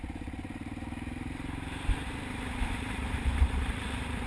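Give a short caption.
Honda XR650 supermoto's single-cylinder four-stroke engine running under way, its note rising and falling with the throttle.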